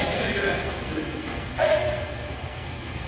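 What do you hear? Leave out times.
Badminton players' voices calling out across a gymnasium.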